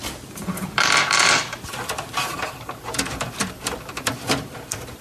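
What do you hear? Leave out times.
Scattered plastic clicks, knocks and rustles of power-supply cables and connectors being unplugged and pulled out inside a PC case.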